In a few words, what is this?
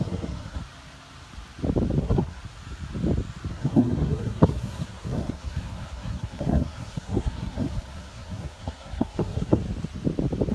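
wind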